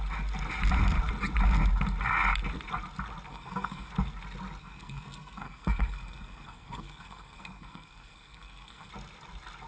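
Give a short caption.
Water rushing and splashing along the hull of a Laser 4000 sailing dinghy under way, with wind buffeting the microphone.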